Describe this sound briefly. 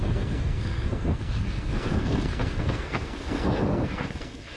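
Wind buffeting the action-camera microphone and hardtail mountain-bike tyres rolling fast over a muddy dirt trail, with scattered clicks and rattles from the bike.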